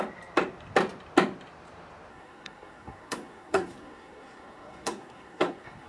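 Hammer blows on the wooden hull of a boat under construction: about ten sharp strikes, a quick run of four, then two, then four more, each a little under half a second apart.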